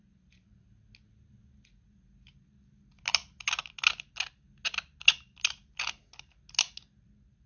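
Sharp plastic clicks from a hand-held 3D printed pipette controller as its parts are worked by hand: a few faint ticks, then about ten loud clicks at uneven spacing, starting about two and a half seconds in and lasting nearly four seconds.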